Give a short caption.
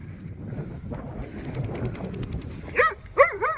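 Puppies whining in short, high cries, each rising and falling in pitch.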